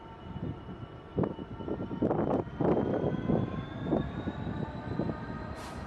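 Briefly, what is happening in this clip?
DB red Class 66 diesel locomotive, with its EMD two-stroke V12 engine, hauling a train of coaches past along the platform. Wheels click over rail joints and points.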